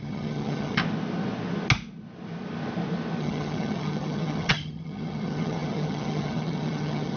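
A hammer strikes three sharp single blows, spaced about two to three seconds apart, over a steady background hum.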